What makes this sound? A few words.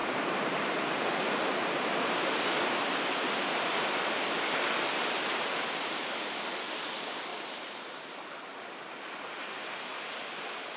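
ocean waves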